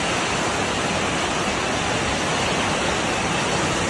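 Fast-flowing floodwater rushing steadily, a constant loud wash of water.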